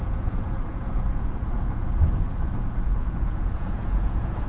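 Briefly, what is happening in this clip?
A moving car's road and engine noise heard from inside the cabin, a loud, steady low rumble at highway speed.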